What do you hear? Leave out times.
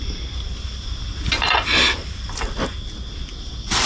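Insects trilling steadily in two high-pitched bands, the lower one pulsing on and off, with faint clicks and rustles of hand food preparation.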